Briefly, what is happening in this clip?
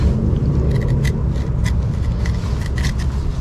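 Fillet knife cutting along the back of a blackbelly rosefish, with repeated scraping and sharp clicks as the blade works through the spiny, scaly fish on a plastic cutting board, over a steady low rumble.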